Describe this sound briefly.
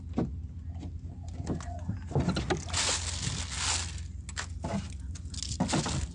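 Wire-mesh crab trap rattling and clattering against a wooden boat as it is baited with fish and thrown overboard.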